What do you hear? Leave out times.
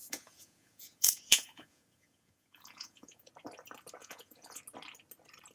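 A person drinking from a plastic water bottle.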